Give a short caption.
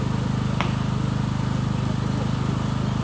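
A steady low mechanical hum, like a running engine, holding even throughout.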